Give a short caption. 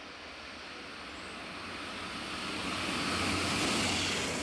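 Two coupled Alstom LINT 41 diesel railcars approaching and passing through a halt at speed without stopping.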